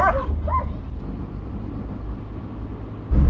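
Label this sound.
dog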